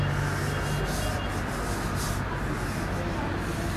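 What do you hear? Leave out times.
A pen scratching across paper in quick, irregular sketching strokes over a steady low hum.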